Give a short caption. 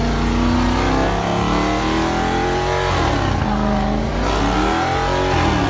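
Car engine revving hard during a burnout.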